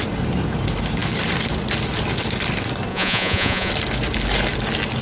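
Plastic courier mailer bag crinkling and rustling in irregular crackles as it is handled and pulled open by hand.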